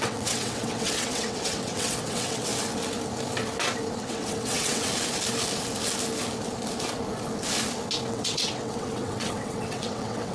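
Plastic bag crinkling as garlic toast slices are taken out and laid on a metal pan. A sharp clack comes about three and a half seconds in and a few lighter clicks about seven and a half seconds in, over a steady faint hum.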